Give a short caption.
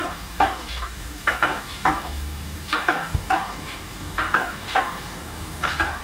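Fisher-Price Aquarium Cradle Swing running: its swing mechanism gives off quiet, short clicks in small groups, repeating in a steady rhythm as the seat swings back and forth.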